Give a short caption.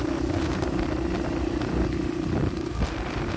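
YCF Start 88 pit bike's small four-stroke single-cylinder engine running at a fairly steady pitch while being ridden, with scattered knocks and rattles.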